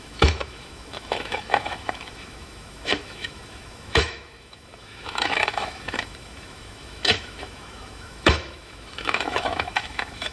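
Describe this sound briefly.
Digging with a hand post-hole auger in dirt.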